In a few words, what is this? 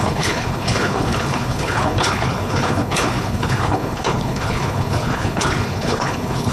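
hydraulic pump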